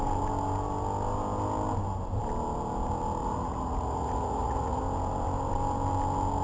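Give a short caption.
Race car engine under load, heard from inside the stripped cabin.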